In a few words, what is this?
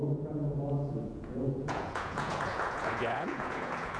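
applause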